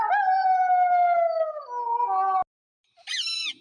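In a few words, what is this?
wolf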